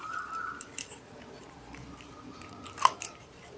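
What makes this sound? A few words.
paper tubes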